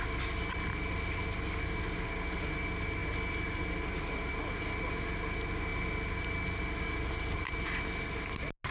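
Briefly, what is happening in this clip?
Steady low rush of wind and water on a Dufour 45e sailing yacht under way.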